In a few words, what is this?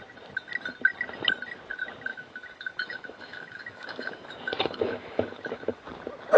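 dog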